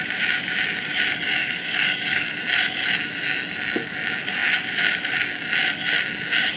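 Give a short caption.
Plastic drinking straw rubbing on the spinning rotor of a small 3D-printed magnet pulse motor, a steady soft scratchy hiss. The straw is acting as a friction brake on the rotor.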